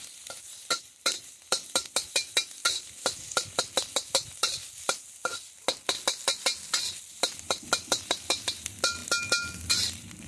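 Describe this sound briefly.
Metal wok spatula scraping and clacking rapidly against a steel wok as food sizzles.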